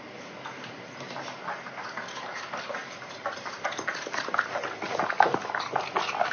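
German Shepherd moving about and nosing up close: a run of quick, irregular soft noises that grows louder through the second half.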